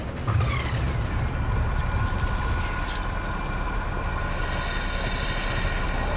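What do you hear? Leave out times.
Heavy vehicle engine rumbling steadily.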